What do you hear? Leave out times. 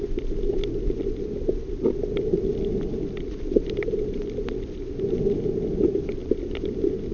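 Muffled underwater noise recorded while snorkeling: a steady dull rush of water with many small scattered clicks and crackles, and a few sharper ticks.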